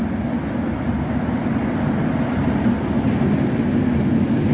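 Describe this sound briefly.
A locomotive-hauled passenger train runs through a covered station, its coaches' wheels rumbling and rattling steadily on the rails with a few sharp clicks.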